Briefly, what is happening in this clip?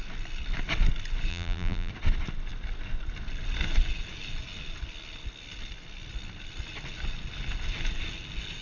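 Specialized Stumpjumper FSR Camber full-suspension mountain bike riding a dirt singletrack: steady rumble of tyres rolling over dirt and leaf litter and wind on the camera microphone, with a few sharp knocks and rattles as the bike hits bumps.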